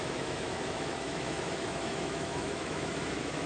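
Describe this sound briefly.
Farm tractor engine running steadily under load as it hauls a trailer piled with sacks of harvested rice.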